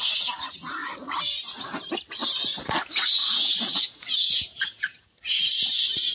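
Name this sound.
monkey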